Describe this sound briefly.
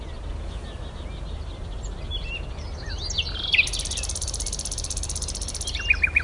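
Birds chirping and singing over a steady low rumble.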